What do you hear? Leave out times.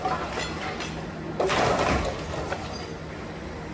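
Demolition excavator with crusher jaws breaking up concrete walls.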